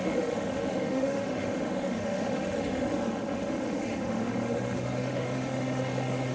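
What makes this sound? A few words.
car engine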